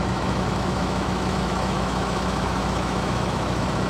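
Diesel engine of a semi-truck tractor idling close by, a steady low hum.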